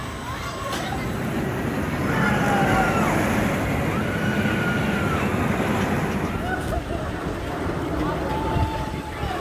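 A steel roller coaster train rumbles along its track, swelling as it passes, while riders give several long, high screams over the rumble.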